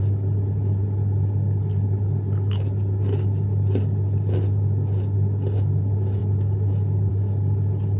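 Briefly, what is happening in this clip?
Chewing and crunching of Want Want rice crackers: scattered crisp crunches.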